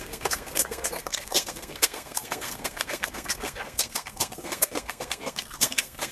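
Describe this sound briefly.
Close-miked eating: wet chewing and lip smacking on saucy chicken and rice, with squelching as fingers mix rice into curry gravy, in a dense run of small wet clicks.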